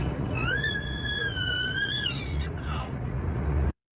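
A baby's long high-pitched squeal lasting about a second and a half, rising, holding, then falling, over the steady drone of an airliner cabin. All sound cuts off abruptly just before the end.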